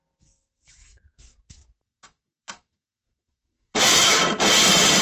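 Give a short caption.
Electric grain mill grinding whole corn.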